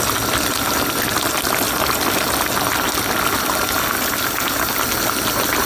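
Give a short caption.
Pork pochero stew boiling in a shallow pan: a steady bubbling with many small pops.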